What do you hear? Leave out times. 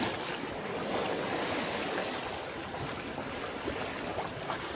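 Sea water rushing along a sailing yacht's hull as it sails, with wind on the microphone: a steady hiss that swells a little now and then.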